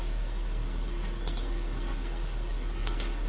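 Computer mouse clicks: two close pairs of sharp clicks, then one louder single click near the end, over a steady low electrical hum.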